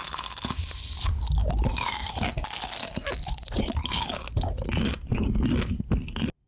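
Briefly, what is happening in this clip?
Close-miked eating sounds.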